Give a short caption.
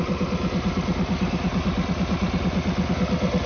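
Robin petrol engine of an Iwata portable air compressor running steadily at low throttle, held down by the unloader because the air tank is full.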